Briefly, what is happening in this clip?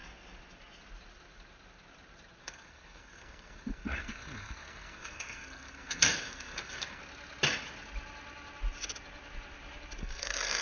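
Bale wrapper and tractor at work.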